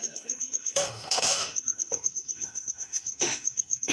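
An insect chirping in a steady, rapid high-pitched pulse. A few brief noisy rustles break in about half a second in and again near the end.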